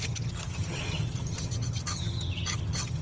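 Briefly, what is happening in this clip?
Knife blade scraping along a split stick of wood, a fast run of fine, faint scratching strokes that shave off fluffy tinder.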